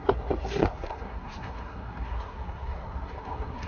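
A few light footsteps on pavement over a low, steady outdoor rumble.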